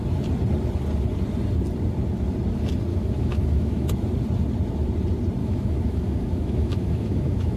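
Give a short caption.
Steady low rumble inside a car cabin, with a few faint clicks scattered through it.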